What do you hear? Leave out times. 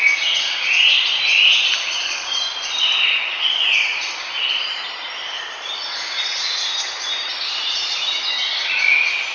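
A faint, dense chorus of many small birds chirping and singing at once over a steady hiss.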